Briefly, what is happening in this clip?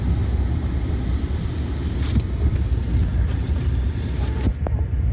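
Steady low road and engine rumble heard inside the cabin of a moving car.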